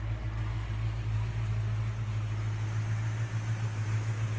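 1968 Pontiac GTO's 400 V8 idling steadily: a loud, low, even drone.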